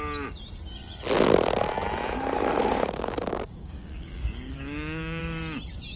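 Cattle mooing: three calls, a short one at the start, a longer, louder and rougher one after about a second and a half, and a third near the end.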